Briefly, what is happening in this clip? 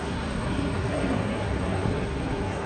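City street traffic noise.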